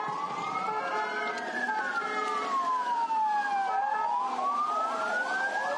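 Police vehicle sirens wailing: one siren slowly rises, falls and rises again, and a second siren with a faster up-and-down cycle comes in near the end.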